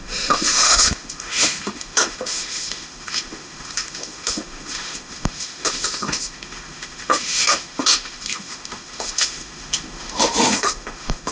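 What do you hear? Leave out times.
Eating from steel plates: scattered clinks and scrapes of a spoon and fingers on stainless steel, with chewing.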